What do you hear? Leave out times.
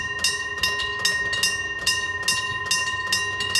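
An electric-bell (denshō-type) level-crossing bell is struck mechanically in a steady rhythm, each stroke ringing.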